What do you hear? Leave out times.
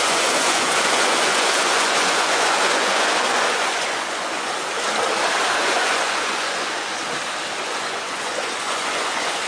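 Waves washing ashore, with wind.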